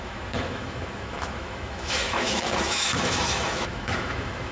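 Basketball knocking on a wet concrete court: a sharp knock about half a second in, then a busier stretch of scuffing with several knocks between about two and four seconds, the loudest about three seconds in.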